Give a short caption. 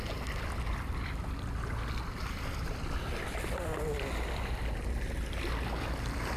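Steady low rumble of wind on the microphone over water lapping against the rocks of a breakwater.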